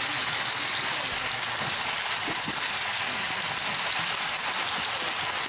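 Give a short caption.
Model train running past on the layout: a steady rolling hiss of wheels on the track, with the engine hum of a sound-equipped model diesel locomotive underneath.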